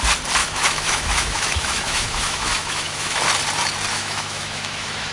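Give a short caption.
Lumps of charcoal clattering as they are tipped out of a plastic crate into a sack.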